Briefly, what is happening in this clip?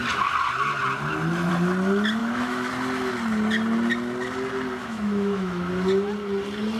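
BMW 3 Series drift car's engine revving up and down over and over while its rear tyres squeal and spin, sliding the car round in tyre smoke.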